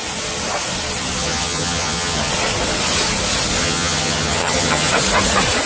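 High-pressure washer wand spraying a steady hissing jet of water onto a car's painted body panels, blasting off barn dust. The spray spatters louder and rougher about four and a half seconds in.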